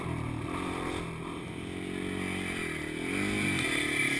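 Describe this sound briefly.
ATV engine running hard and revving up and down as the quad is ridden fast and slid on a dirt trail.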